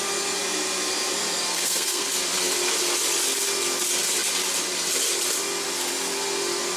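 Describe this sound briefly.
Riccar 100 10-amp upright bagged vacuum cleaner running steadily while being pushed back and forth over carpet, with a steady motor hum under a high rush of air that swells and fades from stroke to stroke.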